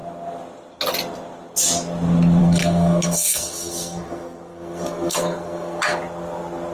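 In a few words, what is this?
impact wrench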